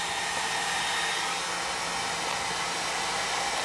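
Handheld hair dryer (blow dryer) running steadily: a constant rush of blown air with a faint steady hum.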